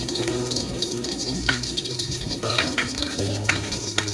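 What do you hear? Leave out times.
Chopped garlic and ginger sizzling in hot oil in a wok, with a spatula scraping and clicking against the pan as it stirs.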